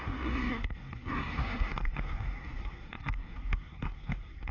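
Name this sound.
dirt bike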